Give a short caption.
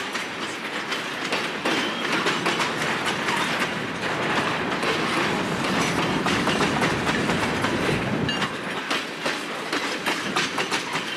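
Freight cars rolling past close by: container flatcars, a covered hopper and tank cars. Their steel wheels make a steady rumble, with repeated sharp clicks as the trucks pass over the rail joints.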